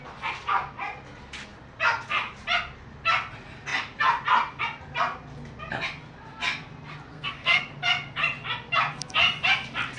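A one-month-old puppy yipping over and over in short calls, about two or three a second, with a few brief pauses.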